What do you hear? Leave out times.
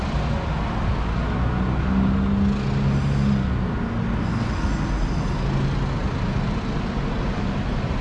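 Steady road traffic on a busy city street.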